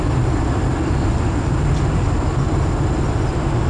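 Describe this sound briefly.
Boeing 767-300 jet airliner on final approach: a steady low rumble.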